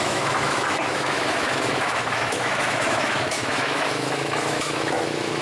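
A motor engine running steadily in the background, with short scattered scrapes and taps from a knife working on a giant trevally on a wooden chopping block.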